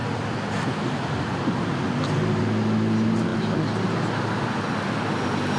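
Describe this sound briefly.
Street traffic.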